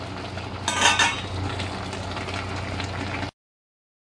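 Pot of kimchi soup simmering on the stove with a steady low hiss and hum, and a short clatter of a metal ladle against the pot about half a second in. The sound cuts off abruptly a little past halfway.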